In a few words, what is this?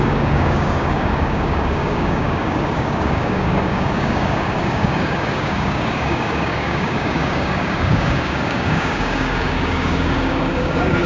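vehicle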